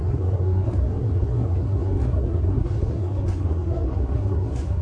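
A vehicle running with a steady low rumble and a faint steady hum.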